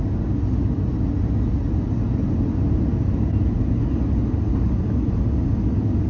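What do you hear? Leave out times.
Airbus A320 cabin on final approach, heard from a window seat over the wing: a steady, loud low rumble of airflow and engine noise.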